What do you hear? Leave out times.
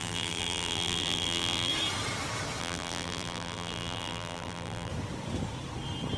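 Road traffic on a flooded street: vehicles driving through floodwater make a steady wash of engine and water noise.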